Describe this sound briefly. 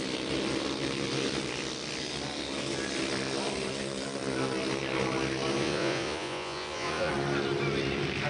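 Solo grasstrack racing motorcycles' single-cylinder engines running hard at race speed around the track, rising and falling as the bikes pass. An indistinct public-address voice is heard over them at times.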